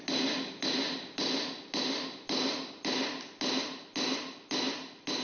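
Ball-pein hammer striking a steel drift in a hot-punched hole in red-hot square steel bar on the anvil: twelve steady blows, a little under two a second, each ringing briefly. The drift is being driven about halfway through to open the hole out to 20 mm round.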